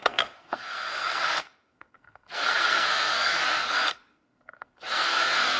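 Power drill with a 3 mm self-centering bit boring shelf-pin holes through a template jig: three short runs, each a steady whine that drops in pitch as it stops, with a few sharp clicks before the first.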